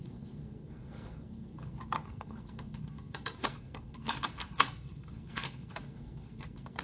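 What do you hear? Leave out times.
Irregular light clicks and metallic taps of a hard drive and its mounting screws being handled against a DVR's sheet-metal case, scattered throughout over a steady low hum.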